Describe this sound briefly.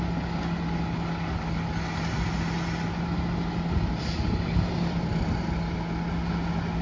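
Front loader garbage truck running close by, with a steady low hum from its engine and hydraulics and a few sharp knocks.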